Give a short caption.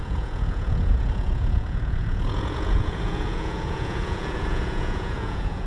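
Kubota M6040SU tractor's four-cylinder diesel engine labouring under load, its pitch rising and falling again and again as the tractor, bogged in deep mud, tries to pull free.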